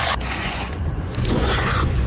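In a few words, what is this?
water pouring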